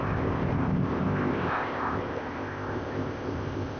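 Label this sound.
vehicle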